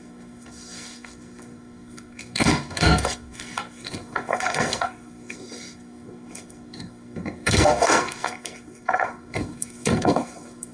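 Short clicks and knocks in several clusters as paper tubes are punched on a milling machine used as a punch press and handled on its metal table. A faint steady hum runs beneath.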